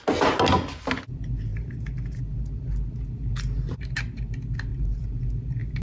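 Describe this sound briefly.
Screwdriver tip clicking and scraping against a small plastic part, light scattered clicks over a steady low hum.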